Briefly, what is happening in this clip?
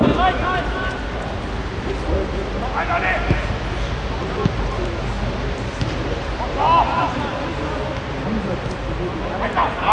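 Footballers shouting calls to each other across the pitch in short bursts, with the occasional thud of the ball being kicked, over a low steady stadium background.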